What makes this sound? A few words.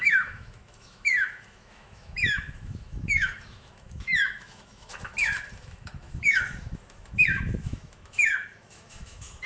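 parrot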